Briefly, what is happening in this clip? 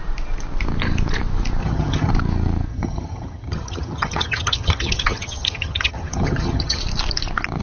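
A cat eating pieces of meat: a run of quick, irregular chewing clicks from its mouth.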